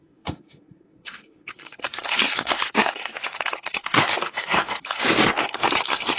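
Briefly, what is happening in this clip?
Light clicks of trading cards being handled.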